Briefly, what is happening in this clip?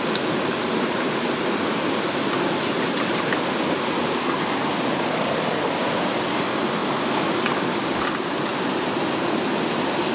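Steady rushing water noise.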